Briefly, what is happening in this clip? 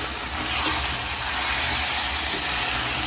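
Mutton pieces in tomato and spice masala sizzling in a kadhai while a wooden spatula stirs and scrapes through them, with a few sharp knocks of the spatula against the pan.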